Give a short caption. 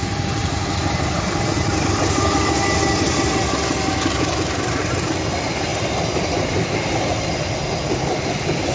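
Electric commuter trains running along the line: a steady low rumble of wheels and traction motors.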